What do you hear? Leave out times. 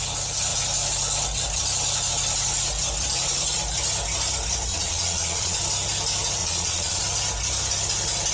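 Restored 1960 Jensen 541R's Austin four-litre straight-six engine running steadily at idle.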